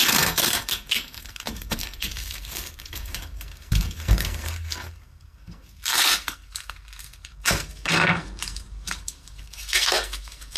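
Tape being pulled and torn while packaging is sealed up, with crinkling of wrapping in several short bursts and a dull thump about three and a half seconds in.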